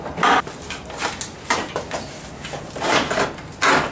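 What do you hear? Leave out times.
Irregular knocks, clunks and scrapes of plastic and metal parts as a 2004 VW Passat's front lock carrier is pried loose and eased forward a little at a time, with several louder knocks among many lighter ones.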